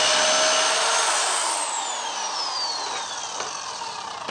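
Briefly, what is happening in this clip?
A few sharp clicks.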